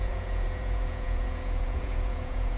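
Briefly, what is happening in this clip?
Northern Class 195 diesel multiple unit standing at the platform with its underfloor diesel engines idling: a steady deep hum with a slow, regular throb and a steady higher tone over it.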